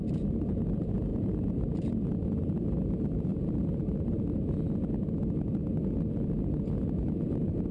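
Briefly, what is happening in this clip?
Inside the cabin of an Airbus A320-214 on its takeoff roll.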